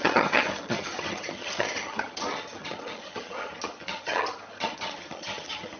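Golden retriever mouthing and shaking a cloth in play: rustling, flapping fabric with the dog's own breathing and small play noises, in quick, uneven bursts that fade toward the end.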